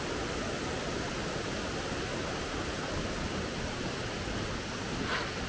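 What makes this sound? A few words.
rushing water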